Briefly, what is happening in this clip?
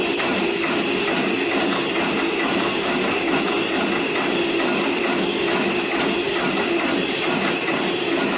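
Hightex 733PLC/R automatic heavy-duty bar tacker running continuously, its needle stitching a bar tack through a thick rope in a rapid, even run of stitches, over a steady high hiss.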